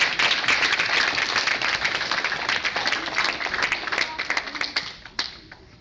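Applause from a small audience, with children clapping close by. It starts loud and fades out about five seconds in, leaving a few scattered claps.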